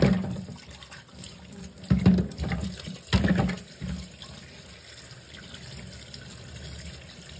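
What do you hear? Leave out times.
Tap water running and splashing into a stainless-steel sink while hands scrub black plastic leg caps under the stream.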